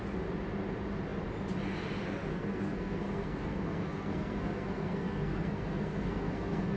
Altstadt-Süd, Köln, Deutschland - Wir haben genug gestanden heute
Riding home in the tram in the evening after a visit to the pub with colleagues.
1 March 2012, ~23:00